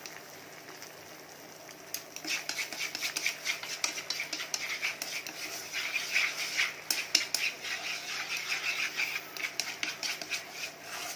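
Chopsticks stirring a thick sauce in a nonstick frying pan, rapid scraping and tapping against the pan that starts about one and a half seconds in, as sugar is stirred into the sauce.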